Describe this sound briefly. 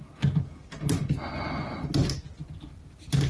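Scattered light clicks and taps, with faint rustling between, as a laptop logic board is handled and its power connector is worked free with a plastic pry tool.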